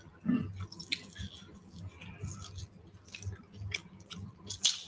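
A person eating a snack out of a plastic cup: chewing and small wet mouth clicks, with scattered sharper clicks, the loudest near the end.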